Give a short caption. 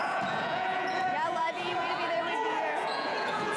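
Live basketball game sounds in an echoing gymnasium: a ball bouncing on the hardwood court, sneakers squeaking sharply a few times as players cut and stop, and a constant mix of players' and spectators' voices.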